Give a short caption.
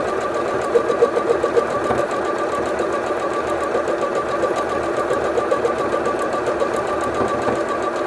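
Bernette B38 computerized sewing machine running steadily as it stitches out programmed lettering from its memory, with a steady motor whine under the needle's rapid rhythm.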